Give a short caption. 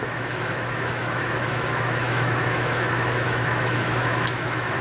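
Steady background hum and hiss in a small room, slowly getting a little louder.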